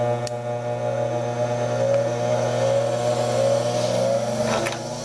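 Bench grinder just switched on, its electric motor and wheels running with a steady hum and whir. In the second half a tone slowly rises in pitch, and there is a light click about half a second in.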